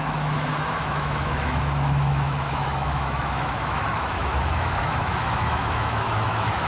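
Steady low drone of distant engines with a faint even hiss, with no single sound standing out.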